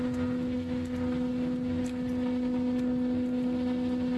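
A steady low electrical hum, one even tone with its octave above it, with a few faint clicks of handling over it.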